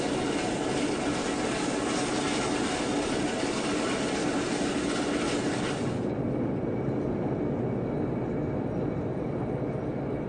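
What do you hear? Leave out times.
LNER A4 Pacific steam locomotive 60009 Union of South Africa running along the line, heard close up from its side: a steady, dense running noise of wheels and motion.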